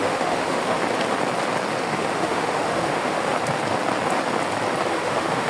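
Heavy rain falling steadily on the lake surface and on an umbrella overhead: a dense, even hiss with the odd drop tick.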